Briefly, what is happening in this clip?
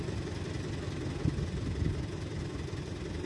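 Heavy diesel road-construction machinery idling steadily, a low engine rumble.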